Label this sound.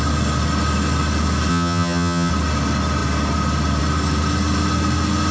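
truck engine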